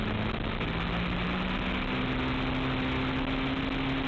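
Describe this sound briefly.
Onboard sound of a faired track motorcycle at speed: its engine note holds steady and climbs, with three quick jumps in pitch at gear changes, under a heavy rush of wind.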